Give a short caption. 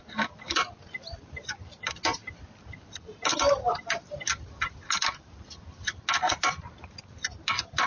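A thread tap being worked by hand into a drilled-out bolt hole in an engine block, chasing the threads. The tool gives irregular sharp metal clicks and ticks, in short clusters with pauses between.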